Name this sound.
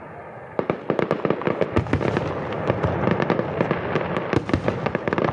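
fireworks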